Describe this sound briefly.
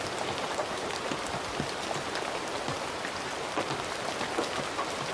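Gentle rain falling steadily: an even hiss with many separate drops ticking at random, a few of them louder.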